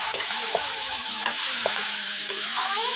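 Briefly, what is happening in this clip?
Chicken pieces frying in a kadai over a strong flame, sizzling steadily while a spatula stirs and scrapes them around the pan with scattered clicks; the meat is starting to stick from the high heat.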